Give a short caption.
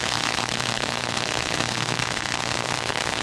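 Steady hiss with a low hum and faint steady tones under it, unchanging throughout: the background noise of a transfer of a silent home movie, with no sound from the scene itself.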